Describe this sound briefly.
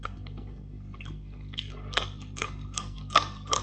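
Close-miked chewing and biting of roast chicken: wet mouth clicks and crunches.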